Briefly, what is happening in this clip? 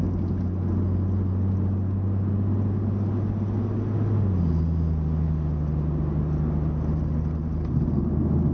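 Car engine and tyre noise heard from inside the cabin while driving, a steady low hum.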